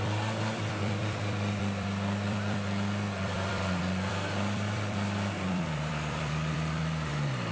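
Diesel engine of an off-road Toyota pickup held at high revs under heavy load as the truck churns in deep mud and water, puffing black smoke. Near the end the revs drop sharply and then climb again.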